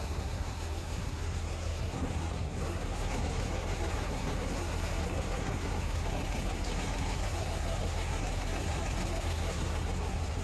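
Ideal combine harvester's diesel engine running at a steady speed, heard up close: a loud, even low drone.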